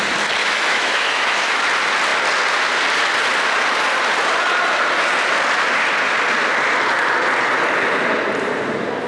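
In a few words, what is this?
applause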